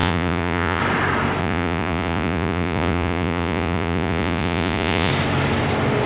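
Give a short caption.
Hydraulic excavator's diesel engine running steadily under load, with scraping of broken concrete and steel rebar that comes and goes several times as the bridge deck is torn apart.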